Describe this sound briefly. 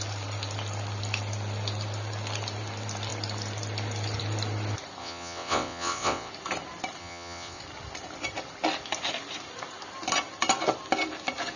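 Batter-coated bitter gourd slices deep-frying in hot oil in a metal kadhai, with a steady sizzle.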